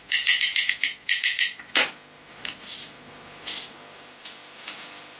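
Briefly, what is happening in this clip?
Chef's knife slicing bell peppers into thin strips on a wooden cutting board: quick runs of crisp cuts, each blade stroke tapping the board, with short pauses between runs.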